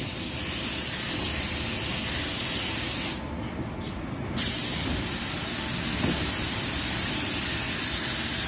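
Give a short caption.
Gravity-feed spray gun hissing with compressed air as paint is sprayed.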